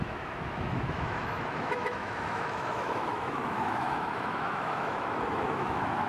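Twin Williams FJ44 turbofans of a Cessna 525A CitationJet CJ2 landing, heard from a distance: a steady jet whine over a rushing noise, growing slowly louder.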